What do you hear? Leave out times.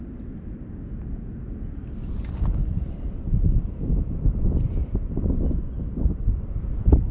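Wind buffeting the microphone in uneven gusts, a low rumble that swells and drops, with scattered sharp clicks from handling the line and rod.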